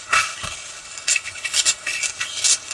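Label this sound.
insects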